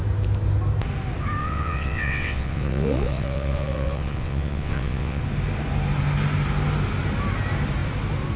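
Newborn kittens mewing in short, thin, high cries from about one and a half seconds in, with one rising call near the middle and fainter mews after it. A low steady rumble runs underneath.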